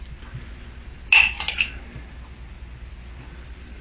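A single sharp clink with a brief ring about a second in, followed by a few fainter clicks, over quiet kitchen room tone while marmalade is being dropped onto dough by hand.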